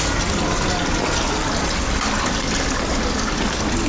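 Outdoor old-town street ambience: a low steady background rumble with a few sharp clicks and clinks scattered through it.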